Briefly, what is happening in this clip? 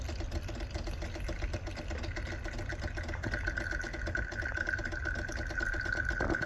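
Decent espresso machine's pump running while it pulls an espresso shot. A few clicks come first.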